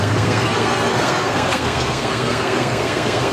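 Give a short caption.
Steady rushing noise of walnut hulling machinery and water.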